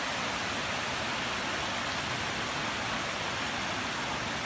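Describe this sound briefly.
Shallow, rocky mountain creek rushing over cobbles and boulders.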